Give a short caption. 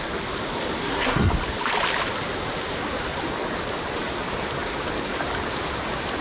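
Steady rushing of a trout stream's flowing water, with a few short knocks.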